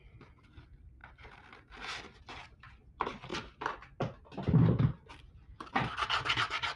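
220-grit sandpaper rubbed by hand over an epoxy-coated glitter tumbler, sanding back a badly mixed epoxy coat. It goes in short, uneven strokes and ends in a quick run of fast back-and-forth strokes. A thump about four and a half seconds in is the loudest sound.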